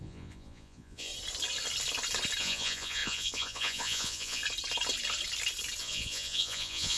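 Oil heating in an iron kadai over a wood fire, sizzling with a steady hiss and many small crackles that start about a second in, while a metal spatula stirs it.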